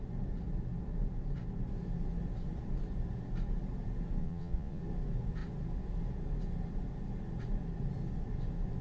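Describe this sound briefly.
Oil-paint brush strokes on a canvas panel, a soft scratchy brushing, over a steady low hum in the room.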